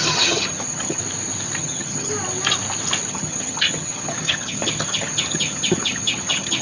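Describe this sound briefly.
Close-up eating sounds of fried fish eaten by hand: chewing, lip smacks and sharp wet clicks scattered throughout, a few of them louder. A steady high-pitched whine runs underneath.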